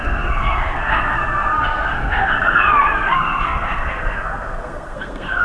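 A group of African golden wolves howling together: several overlapping howls that slide up and down in pitch and weave over one another.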